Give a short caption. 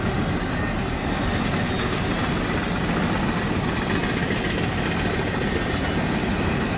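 Double-stack intermodal well cars rolling past, a steady rumble of steel wheels on rail.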